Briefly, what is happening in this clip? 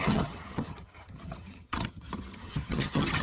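Cardboard laptop box being opened and handled: irregular scraping and rustling of the flaps and the inner package sliding against the cardboard.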